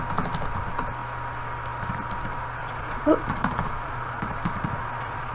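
Typing on a computer keyboard: a run of quick, irregular keystrokes, over a faint steady hum.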